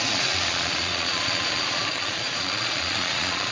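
Steady outdoor background hiss with a faint, constant high-pitched whine running through it.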